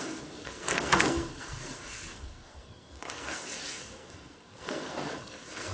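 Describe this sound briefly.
Karate uniforms swishing and snapping, with soft steps on the foam mats, as several people move through a kata together.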